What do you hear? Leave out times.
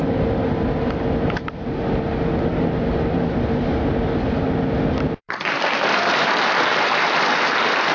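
Tram running, heard from inside the car: a steady rumble with a constant hum.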